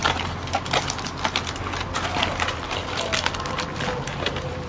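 Aluminium foil crinkling and crackling in quick, irregular clicks as a foil packet of popcorn kernels is scrunched closed around a wire popcorn rod.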